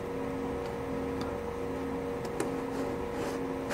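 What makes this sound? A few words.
plastic parts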